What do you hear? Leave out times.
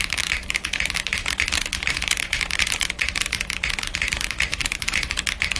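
Continuous typing on a Zoom65 V2.5 mechanical keyboard built with a polycarbonate plate, PCB and case foam, hand-lubed Iced Latte linear switches and GMK keycaps: a dense, even run of keystroke clacks. The alphas have a slightly flat tone, typical of a polycarbonate plate.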